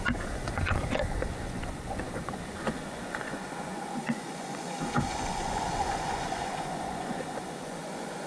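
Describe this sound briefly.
Underwater sound as picked up by a diver's camera: a steady muffled hiss and rumble.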